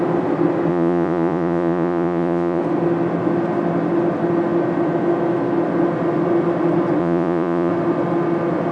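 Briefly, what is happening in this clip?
Steady, unchanging machine hum at one low pitch with overtones, like a motor or fan running.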